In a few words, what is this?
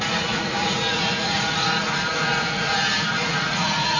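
power tool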